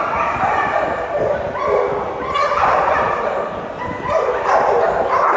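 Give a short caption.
American Pit Bull Terriers barking and yipping over and over in clusters of sharp barks, with brief lulls between them.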